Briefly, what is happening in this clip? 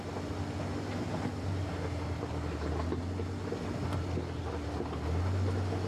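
Kawasaki Mule Pro-FXT side-by-side's three-cylinder engine running steadily while it drives along a dirt trail, with a few short knocks and rattles from the bumpy ride.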